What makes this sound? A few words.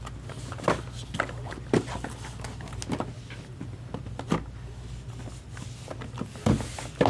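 cardboard box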